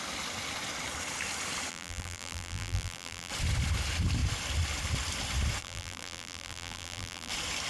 Sound effects > Natural elements and explosions
From a small stream/fall in Hvalvik, on the Faroe Islands. Recorded with Samsung phone.